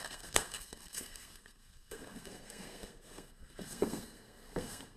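A rolled diamond painting canvas with a clear plastic cover being unrolled and pressed flat by hand. The plastic film crinkles and crackles in irregular rustles.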